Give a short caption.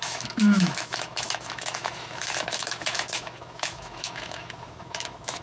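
Plastic snack bag crinkling in irregular bursts of small crackles.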